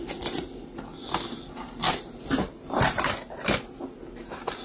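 Trading cards in plastic holders being handled and set down, making a scatter of light clicks and taps, with the two loudest a little past the middle.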